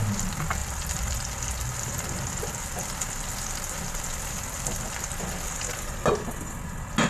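Egg and tomato sizzling as they fry in a wok, with fine crackles throughout. Near the end comes a knock, then a louder clink as a glass lid is set onto the wok, and the sizzle turns duller under the lid.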